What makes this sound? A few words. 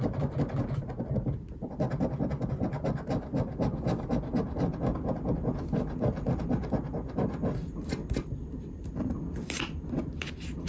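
scratch card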